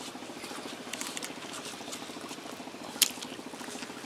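Spinning fishing reel being handled, with a few light ticks about a second in and one sharp click a little after three seconds. Under it runs a steady low engine drone.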